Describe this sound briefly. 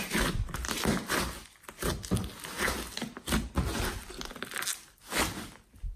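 Hands squeezing, kneading and poking a large mass of clay-mixed slime with foam beads: sticky squishes and fast runs of clicking pops. The sound comes in bursts.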